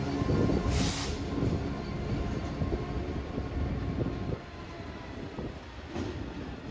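Freight train passing, its wagons rumbling heavily over the track with irregular knocks. There is a short burst of hiss a little over half a second in, and the rumble drops somewhat about four and a half seconds in.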